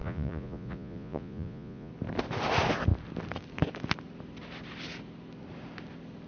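Handling noise: scattered light clicks and taps, with a short rustle of packaging about two seconds in and a softer one about four and a half seconds in, over a faint steady hum.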